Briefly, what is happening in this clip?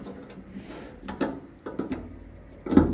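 Small metallic clicks, knocks and scrapes from hands working a bolt and shifting a sheet-metal boiler cover into alignment.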